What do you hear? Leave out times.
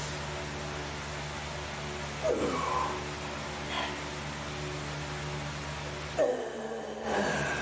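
A man groaning with effort on dumbbell curl reps.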